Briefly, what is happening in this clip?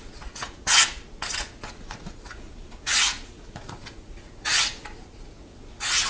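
Sharp GiantMouse ACE Atelier knife with an Elmax steel blade slicing through a paper coupon mailer.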